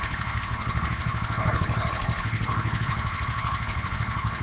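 Small engine running steadily at a constant speed with a rapid, even beat.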